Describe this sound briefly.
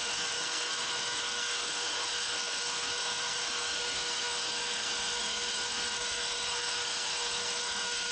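DeWalt 611 trim router spinning at high speed on a CNC machine, its 1/8-inch single-flute bit milling a 1/4-inch aluminium plate: a steady high whine over the hiss and scrape of the cut.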